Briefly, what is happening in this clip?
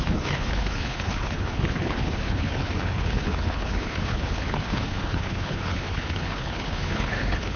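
Steady rain falling on wet pavement, an even hiss with a low rumble of street traffic underneath.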